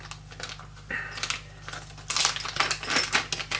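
Small plastic parts bag crinkling while a hand fishes red metal suspension links out of it, with light clicks and clinks of the parts. The irregular crackling starts about a second in and is busiest in the second half.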